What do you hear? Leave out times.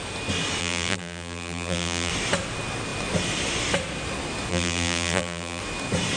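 Tamprinter TAM ZP automatic roll-to-roll flat screen printing machine running through its print cycle.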